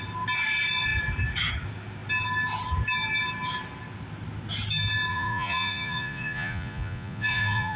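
Excursion train's locomotive bell ringing steadily, about one stroke a second, over a low steady rumble from the train.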